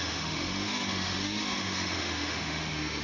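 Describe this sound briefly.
Yamaha TW125's single-cylinder four-stroke 125cc engine running on choke just after starting, revved with several short throttle blips that make the pitch rise and fall.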